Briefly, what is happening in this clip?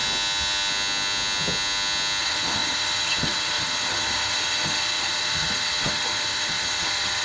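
Steady electrical hum and high whine, with a few light clicks as metal engine parts are handled.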